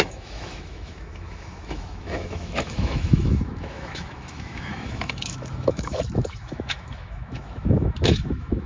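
Scattered clicks, rustles and a few knocks as a person climbs out of a car with a phone in hand and walks off, over a low steady rumble.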